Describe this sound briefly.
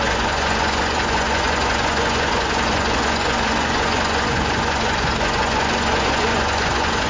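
Forklift engine idling steadily.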